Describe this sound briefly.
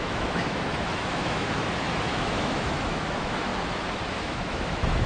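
Sea surf washing steadily onto the beach, with wind on the microphone and a few brief low thumps.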